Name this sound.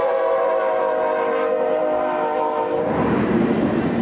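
train horn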